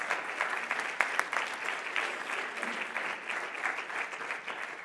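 Audience applauding, a steady patter of many hands clapping.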